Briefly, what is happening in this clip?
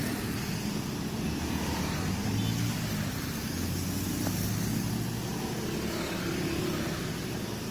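Dense road traffic of small motorcycles and cars driving past, their engines running steadily.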